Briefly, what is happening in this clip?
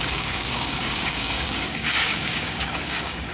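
Water poured into hot fried masala in an iron kadhai, hissing and sizzling loudly.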